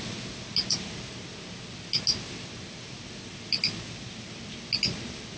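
Four faint computer mouse-button clicks, spaced a second or more apart, each a quick double tick of press and release, as sketch lines are selected one at a time.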